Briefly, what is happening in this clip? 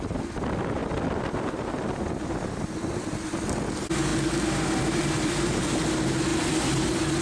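Wind buffeting the microphone and road noise from a moving car.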